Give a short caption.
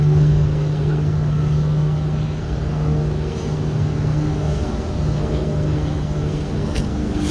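A steady low motor hum, like an engine running in the background.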